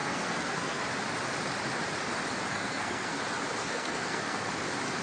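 Steady rushing of a shallow, fast-flowing river running over rocks in small rapids.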